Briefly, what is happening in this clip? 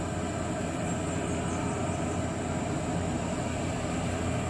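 Volvo FH16 tipper truck's 16-litre straight-six diesel running as the truck approaches on a dirt haul road, the engine and road noise growing steadily louder.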